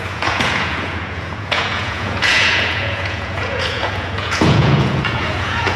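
Ice hockey game sounds: about half a dozen sharp knocks and cracks of sticks and puck striking the boards and ice, each one echoing around the rink.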